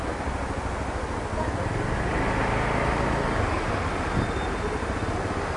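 A Honda Dio scooter's engine running at a steady speed under a constant road and traffic noise, with a faint hum that rises slightly about midway.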